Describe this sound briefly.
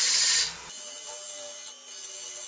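A turning tool cutting a large plane-wood bowl blank spinning on a wood lathe.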